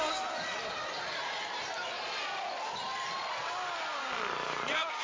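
Live game sound in a school gymnasium: spectators' voices and shouts echoing in the hall, with a basketball bouncing on the hardwood court.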